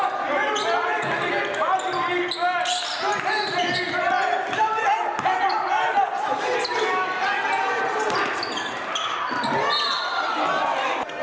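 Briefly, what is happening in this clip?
Basketball being dribbled on a gym's hardwood floor, with the voices of players and spectators over it, echoing in a large hall.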